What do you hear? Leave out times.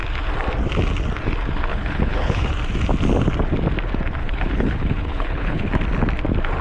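Wind buffeting a small action camera's microphone while riding a mountain bike, a steady loud rush, broken throughout by short knocks and rattles from the bike over rough ground.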